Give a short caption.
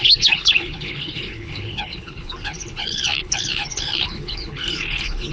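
Wild birds singing and chirping, with many small bird notes throughout.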